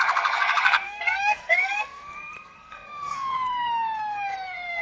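Police car siren sounding: a fast pulsing warble for about a second, then a few short rising whoops, then a long slow rise and fall in pitch.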